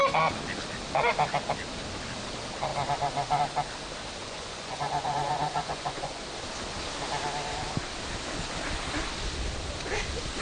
Portesham, Dorset, UK - Duck and Geese Chorus
Ducks and Geese on a village green with babbling brook.
SDRLP project funded by the heritage lottery fund